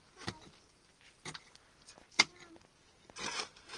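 Hand tools digging into dry, hard earth: sharp separate strikes about once a second, with a longer shovel scrape through the soil near the end.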